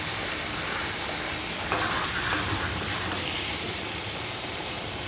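Mixed vegetables sizzling in hot oil in a steel kadai, a steady frying hiss, with a spatula stirring them about one and a half seconds in.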